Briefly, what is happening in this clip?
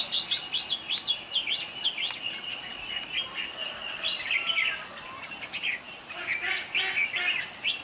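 Red-whiskered bulbuls chirping and singing in quick, short phrases over a steady high-pitched tone.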